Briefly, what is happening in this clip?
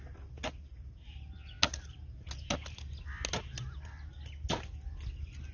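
Metal hoe blade chopping into dry, clumpy soil.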